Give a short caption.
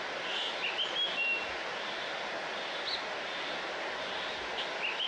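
Outdoor ambience.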